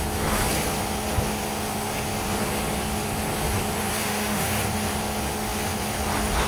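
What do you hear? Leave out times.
Pressure washer's motor running with a steady hum.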